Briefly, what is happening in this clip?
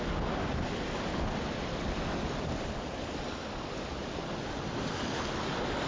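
Sea waves breaking and washing over the boulders of a rocky breakwater, the surf swelling and easing. Wind buffets the microphone.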